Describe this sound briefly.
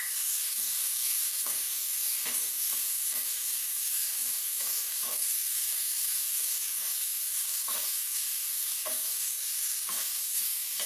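Shallots, roasted gram, cashews and green chillies sizzling in oil in a frying pan with a steady hiss, stirred through with grated coconut. Frequent short scraping ticks come from the stirring against the pan.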